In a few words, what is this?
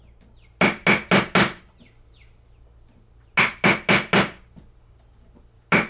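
hammer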